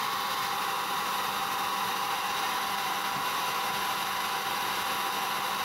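Heat gun running steadily, an even airy hiss with a faint low hum, while it heats a solder-seal heat-shrink connector so that the sleeve shrinks and the solder inside melts.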